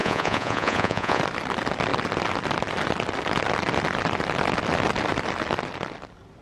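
Rain falling on a surface, a steady hiss dotted with many sharp individual drop impacts, fading out about six seconds in.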